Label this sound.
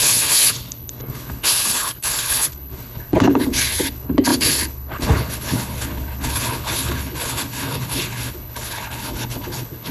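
aerosol spray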